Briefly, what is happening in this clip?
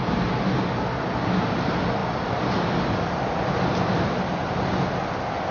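Street traffic.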